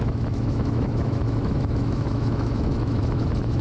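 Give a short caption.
Titanium gyroplane engine and propeller droning steadily in flight, heard from the open cockpit, with a constant low hum over rushing air.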